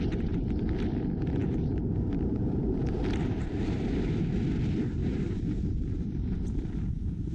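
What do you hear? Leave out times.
Loud, steady low rumble of wind buffeting the microphone, mixed with road noise from a moving car.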